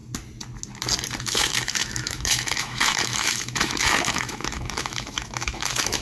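Foil-lined hockey card pack wrapper crinkling and tearing as it is ripped open by hand, starting about a second in, with several louder crackles, then fading out near the end.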